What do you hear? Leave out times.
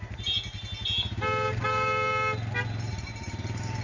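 Car horns honking again and again from a slow line of passing cars, in bouts of steady tones, over the low run of idling and rolling engines, with voices calling out.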